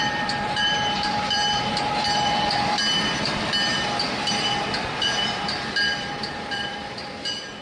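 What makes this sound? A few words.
struck metal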